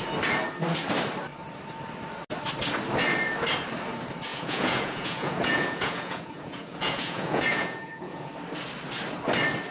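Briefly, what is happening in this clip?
Heavy forging machinery working a red-hot steel billet: irregular metallic clanks and scrapes, a dozen or so, over a faint steady hum.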